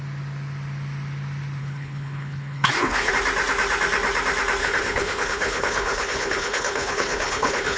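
A steady low hum for about three seconds, then the starter of a 1993 Mazda Miata's four-cylinder engine cranks it over with an even, rapid chugging for about six seconds.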